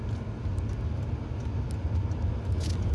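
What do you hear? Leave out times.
Car cabin noise while driving.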